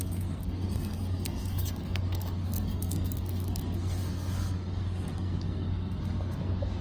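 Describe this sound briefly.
Steady low hum of the ferry's engines and onboard machinery.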